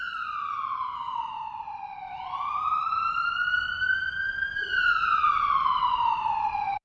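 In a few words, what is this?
siren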